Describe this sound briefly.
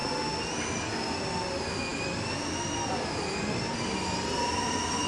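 Small radio-controlled toy helicopter flying, its electric motor and rotors giving a high whine that slowly wavers up and down in pitch as the throttle changes, over steady background noise.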